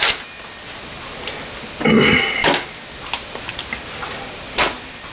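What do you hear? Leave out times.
Raw chicken wings being laid one by one into a disposable aluminium foil pan: irregular taps, clicks and crinkles of the thin foil.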